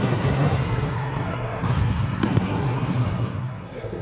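A volleyball spiked hard, a sharp smack right at the start, then the ball bouncing a couple of times about two seconds in, with the gym hall echoing.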